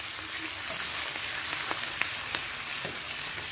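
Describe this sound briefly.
Bacon-cut pork belly slices sizzling and crackling steadily in hot rendered fat in a nonstick frying pan.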